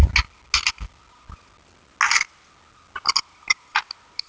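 Light plastic clicks and taps from an N gauge model train car and its parts being handled by hand: a soft knock at the start, a sharper click a little over two seconds in, then several faint clicks.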